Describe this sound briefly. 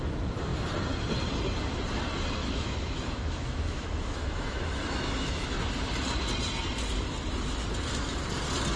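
Freight train autorack cars rolling past right beside the track: a steady rumble and clatter of steel wheels on rail, with high wheel squeal tones coming and going.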